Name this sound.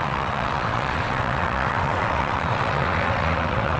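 engine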